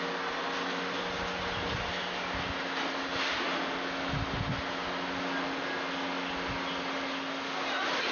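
Steady low mechanical hum with a few faint pitched tones over a bed of background noise. A few dull low bumps come about halfway through.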